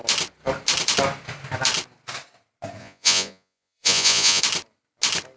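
Computer keyboard keys struck one by one in irregular clusters as a string of digits is typed, with a quick run of about five keystrokes a little past three and a half seconds in.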